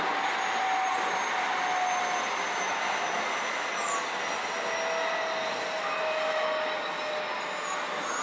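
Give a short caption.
Keio 7000 series electric train running, heard from inside the passenger car: continuous rolling and wheel-on-rail noise with faint, drawn-out squealing tones.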